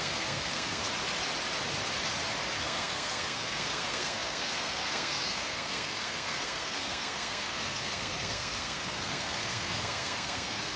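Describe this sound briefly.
Steady rain falling on a corrugated metal roof, an even hiss throughout.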